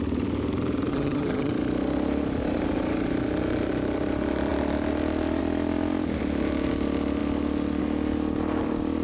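Suzuki DR-Z400 supermoto's single-cylinder engine with a loud exhaust, pulling away under steady acceleration, its pitch rising slowly, then dropping once about six seconds in at a gear change before holding steady at cruising speed. Wind rumbles on the microphone underneath.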